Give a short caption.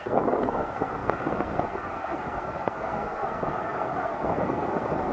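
Two Westland Sea King Mk41 helicopters flying past together.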